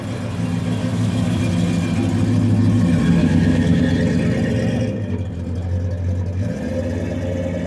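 Mid-1960s Oldsmobile's V8 throbbing as the car pulls away. The note shifts in pitch twice and is loudest a few seconds in, then fades as the car draws off.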